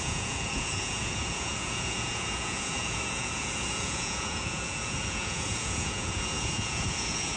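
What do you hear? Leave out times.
Jet turbine noise from the parked Boeing VC-25 (Air Force One), a steady rushing noise with a high whine that holds unchanged throughout.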